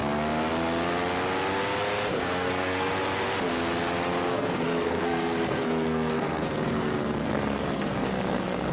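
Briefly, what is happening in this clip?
Sport motorcycle engine heard from on board at track speed, revs climbing and dropping again and again as the rider shifts gears.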